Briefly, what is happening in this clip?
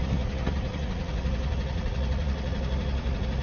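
Diesel truck engine running steadily at low speed, a continuous low rumble with a faint steady hum over it.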